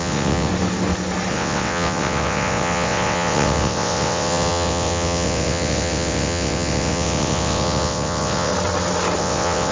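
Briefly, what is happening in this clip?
Airboat's engine and rear propeller running at speed, a loud steady drone with a strong low hum, with wind rushing past.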